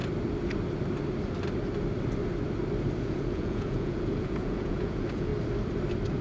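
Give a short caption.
Cabin noise inside an Airbus A330-200 taxiing after landing: a steady low rumble of the idling engines and the wheels rolling over the taxiway, with a few faint clicks.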